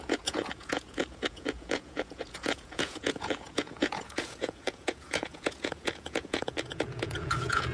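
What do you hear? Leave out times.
Close-up crunching of school chalk being bitten and chewed.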